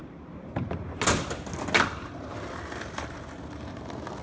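Skateboard knocks and a hard landing clack about two seconds in, followed by the wheels rolling away over rough pavement with a couple of light clicks.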